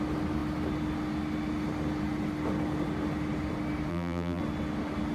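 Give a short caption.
E531 series electric train with Hitachi IGBT-VVVF drive running at speed, heard from inside the carriage: a steady rumble of wheels on rail with a constant hum.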